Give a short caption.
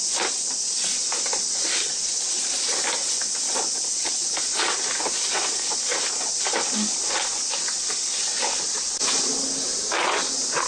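Steady, high, sizzling drone of summer cicadas.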